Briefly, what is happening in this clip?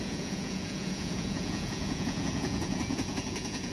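Freight cars of a manifest train (tank cars and covered hoppers) rolling past close by: a steady, loud rumble and clatter of steel wheels on the rails.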